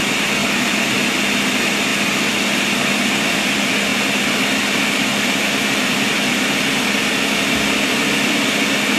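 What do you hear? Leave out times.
Ninja CT661V countertop blender running its ice cream program, blending ice cream and milk.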